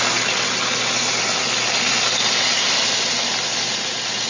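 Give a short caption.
Beef pot roast searing in hot oil in a skillet: a steady sizzle as the crust browns.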